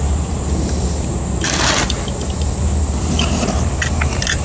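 Uniform clothing and a cardboard box rustling as garments are handled and lifted out, with one louder rustle about two seconds in and a few light clicks near the end.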